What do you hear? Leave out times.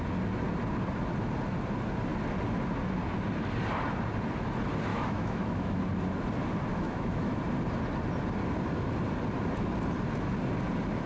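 Opel Astra Coupe driving at a steady speed, heard from inside the cabin as a constant rumble of road and engine noise.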